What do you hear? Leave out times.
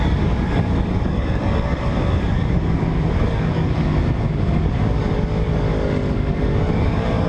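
2009 Yamaha R1's crossplane inline-four engine running hard at speed.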